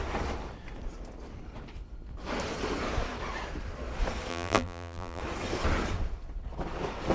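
Old pop-up camper canvas rustling and crumpling as it is pulled down and bundled up by hand, in uneven swells, with one sharp snap about two thirds of the way through. Wind rumbles on the microphone underneath.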